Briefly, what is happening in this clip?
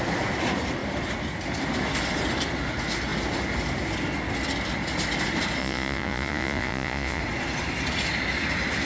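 Long, loaded freight train of covered hopper wagons rolling past: a steady heavy rumble of wheels on rail with clacking over the rail joints and a steady high-pitched ring above it.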